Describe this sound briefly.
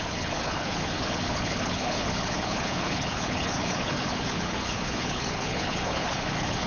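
Aquarium filter running.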